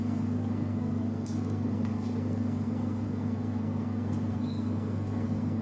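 Steady low hum, with a few brief soft rustles as stollen dough is torn off and set on a scale, about one and a half seconds in and again near the end.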